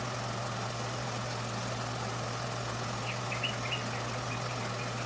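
Steady low hum under a faint even background noise, with a few short high chirps about three seconds in.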